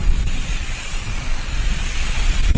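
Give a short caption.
Wind buffeting the microphone as it moves at skating speed, with a steady rolling hiss from inline skate wheels on the concrete track.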